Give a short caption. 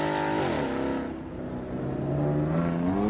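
Several performance cars accelerating hard past in turn, engine pitch climbing and dropping again and again as they shift up through the gears.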